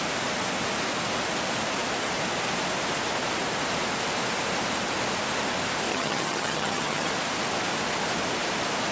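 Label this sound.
waterfall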